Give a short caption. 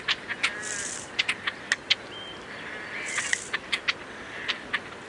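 Birds calling in a reedbed marsh.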